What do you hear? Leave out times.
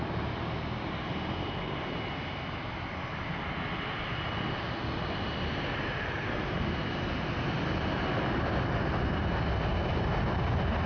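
Boeing 747-400 freighter's four jet engines heard on a landing.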